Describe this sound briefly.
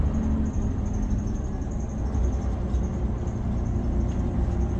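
Scania OmniCity bus heard from inside the passenger saloon: its rear-mounted 9-litre five-cylinder diesel running under way, a steady low drone with road noise.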